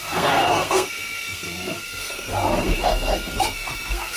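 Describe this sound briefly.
French bulldog huffing and breathing excitedly in several short bursts, over the steady high whine of a small indoor drone's propellers.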